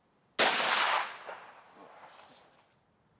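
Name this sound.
shotgun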